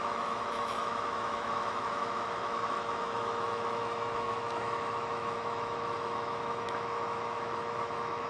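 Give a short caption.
Rotating neodymium-magnet drum and its drive motor spinning steadily at about 7,000 RPM: an even mechanical hum with several steady tones held over it.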